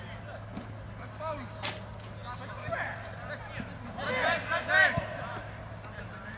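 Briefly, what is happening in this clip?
Players shouting and calling to each other across a football pitch during play.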